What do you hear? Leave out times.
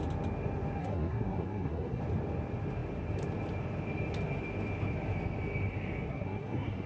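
Steady running noise inside an InterCity 225's Mark 4 passenger coach at speed.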